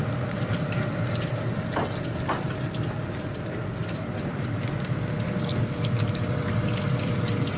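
Battered perch pieces deep-frying in a pan of hot oil, a steady sizzle, with a couple of light clicks about two seconds in. Just before it, a man's brief loud exclamation.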